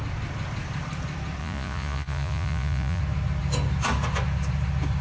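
Ram 2500 pickup engine idling steadily, with a few sharp clicks in the last second and a half.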